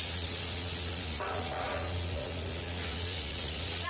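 Meat sizzling in a frying pan over a gas burner, a steady hiss, with the low steady hum of the kitchen's extractor fan underneath and a brief metallic ring about one and a half seconds in.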